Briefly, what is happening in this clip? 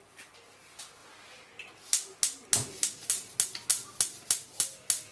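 Foil sachet of dried yeast being tapped and flicked over a plastic mixing bowl to shake out the last granules: a few scattered taps.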